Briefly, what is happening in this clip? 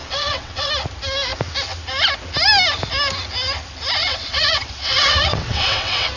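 14-day-old ferret kits squeaking in the nest.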